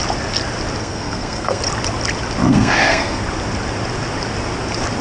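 Water sloshing and splashing softly as a hand holds and releases a rainbow trout at the surface of a creek, with one brief louder swish of water about halfway through, over a steady light hiss.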